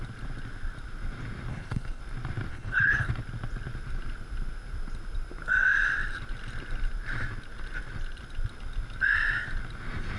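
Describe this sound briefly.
Water sloshing against the shore and wind on the microphone.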